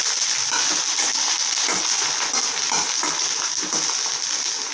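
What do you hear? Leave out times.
Mutton brain pieces frying in hot oil in a steel kadai, a steady sizzle, with a steel spoon scraping and knocking against the pan as the pieces are turned over.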